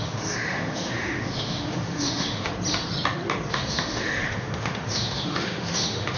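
Small birds chirping over and over, short high chirps about two a second, with scattered faint clicks.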